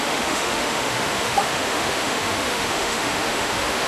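Steady rushing of a nearby river, picked up on the microphone as an even wash of noise, with one faint tap about one and a half seconds in.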